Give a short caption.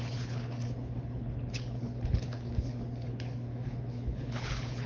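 Steady low hum with light rubbing and handling noise and a few small clicks, as a plastic-lidded tea tumbler is handled on a table.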